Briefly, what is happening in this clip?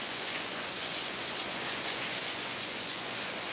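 Heavy rainy-season downpour pouring steadily onto a waterlogged yard: a dense, even hiss of rain with no let-up.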